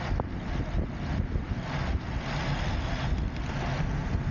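Wind and road noise while riding a bicycle on a paved road: an uneven low rumble from wind buffeting the microphone, with a steady rushing hiss over it.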